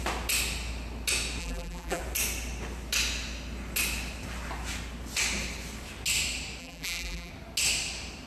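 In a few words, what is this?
taps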